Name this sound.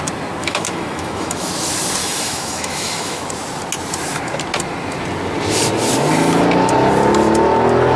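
car engine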